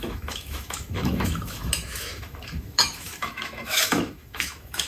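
Metal spoons and chopsticks clinking and scraping against ceramic bowls on a metal tray as two people eat, with several sharp clinks among softer scraping.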